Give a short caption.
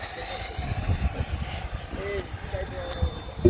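Electric ducted-fan whine from several Freewing F-22 RC jets flying in formation.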